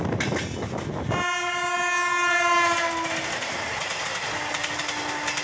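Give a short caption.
Loud rushing wind and rail noise from a fast-moving passenger train heard at an open coach door.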